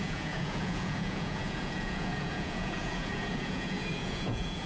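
Empty coal train's cars rolling past, a steady loud rumble of steel wheels on the rails, with a faint thin high squeal of the wheels running over it.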